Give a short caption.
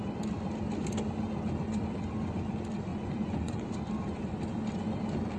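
Scania truck's diesel engine running steadily while under way, heard from inside the cab, with a constant low hum and tyre and road noise.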